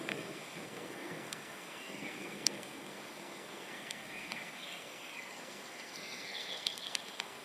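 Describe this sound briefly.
Light rain with a low rumble of distant thunder, two sharp ticks, and faint bird chirps.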